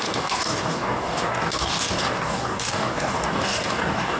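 A spoon clicking and tapping against a bowl a few times as dollops of curd are dropped onto raw chicken pieces, over a steady background hiss.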